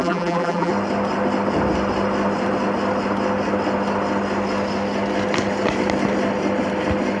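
A steady low hum with a background hiss, broken by a few short clicks near the end.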